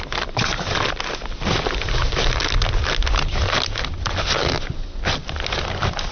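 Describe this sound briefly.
Hard-shell rooftop tent's fabric crinkling and rustling in a run of short, irregular bursts as it is pushed down into the shell to close it.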